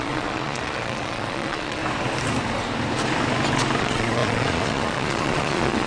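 Street traffic noise: a motor vehicle's engine running steadily, growing gradually louder through the second half.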